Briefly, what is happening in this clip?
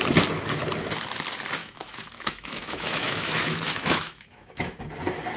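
Clear plastic bags of LEGO bricks crinkling in bursts as they are taken out of the box and set down, with short pauses between.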